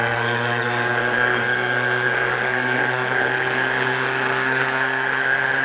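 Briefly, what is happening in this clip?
Motorcycle engine accelerating.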